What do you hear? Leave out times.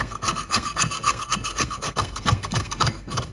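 Scratching and rubbing on a diecast metal model bus body as softened paint is brushed and scraped off with a thin metal tool, in quick repeated strokes.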